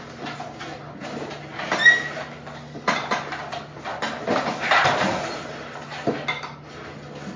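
Leg extension attachment of a rod-resistance home gym working through repetitions, with scattered knocks and clicks and a short squeak about two seconds in.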